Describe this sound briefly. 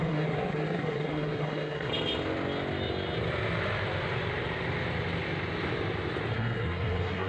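A motor vehicle engine running close by amid street traffic, steady throughout.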